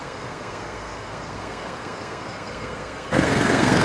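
Steady outdoor background noise, then, about three seconds in, a sudden jump to much louder noise with a low hum.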